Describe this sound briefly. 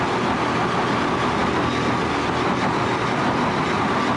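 Racing go-kart engine recorded on board, running hard at speed, its pitch rising and falling with the throttle.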